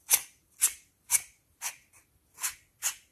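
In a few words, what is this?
torch threads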